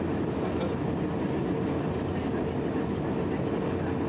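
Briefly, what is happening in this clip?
Steady cabin noise inside an Airbus A300 airliner on final approach with flaps extended: engine noise and rushing air, with a steady hum running under it.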